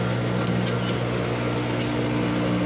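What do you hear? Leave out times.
Table-mounted industrial sewing machine, its motor humming steadily.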